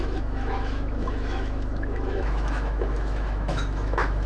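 Hot vinegar pickling brine bubbling in the steel inner pot of an electric pressure cooker while a wooden spoon stirs it, with a few light knocks near the end.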